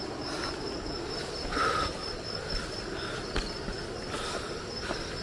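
Night insects, crickets among them, chirring steadily with a continuous high trill, plus a few short lower calls. Faint footsteps on a dirt path.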